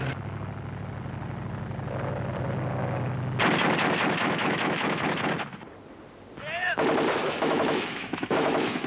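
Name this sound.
gunfire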